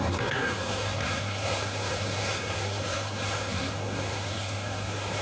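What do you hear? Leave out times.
Spatula stirring and scraping a thick shredded-chicken and white-sauce mixture in a nonstick frying pan, over a faint sizzle.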